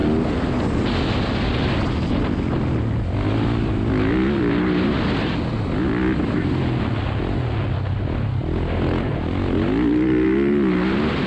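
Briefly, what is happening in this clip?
Dirt bike engine revving up and falling back over and over as it is ridden around a motocross track, heard close from the rider's helmet camera with wind noise.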